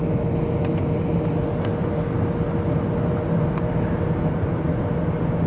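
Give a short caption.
Cabin noise of a Boeing 757-200 on its landing approach, heard from a window seat beside the wing: a steady drone of Pratt & Whitney PW2000 turbofan engines and rushing air.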